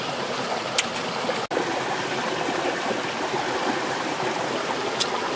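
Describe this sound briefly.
Shallow rocky stream running steadily, water rushing and trickling over stones.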